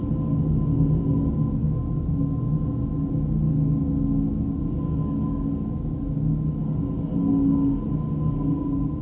Antalieptė, Lithuania, churchs rain pipe
Another sound excursion with geophone. This time - the rain pipe of Antaliepte's church.